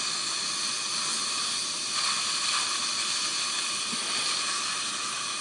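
Dental suction running with a steady hiss, slightly fuller from about one and a half seconds in.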